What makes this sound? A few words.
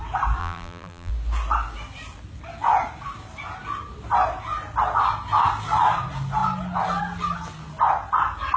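puppy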